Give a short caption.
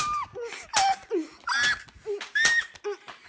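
A child being smacked in a spanking.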